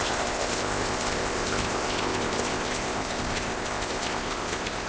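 Downpour on a street: a steady hiss of heavy rain with the close patter of countless individual drops hitting the pavement.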